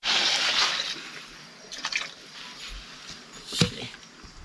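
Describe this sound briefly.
Water splashing and pouring in short gushes, with a few sharp clinks and knocks of dishes or pots.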